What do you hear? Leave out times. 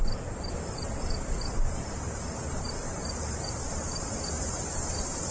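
Insects chirping in a steady, evenly pulsing high trill over a high hiss, with a few loud low thumps scattered through.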